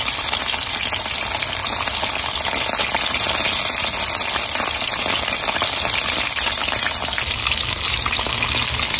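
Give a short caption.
Whole croaker fish frying in hot oil in a shallow pan: a steady sizzle with many small pops.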